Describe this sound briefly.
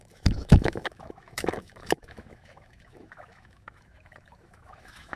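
Water sloshing and gurgling close to the microphone as a spearfisher moves through a river, broken by many irregular sharp knocks and clicks.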